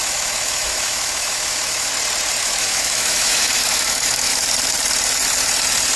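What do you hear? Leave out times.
Porsche Cayenne 3.0 TDI V6 diesel engine idling steadily with its serviced fuel injectors refitted, running smoothly without vibration or knocking: the misfire from the dead injectors is cured.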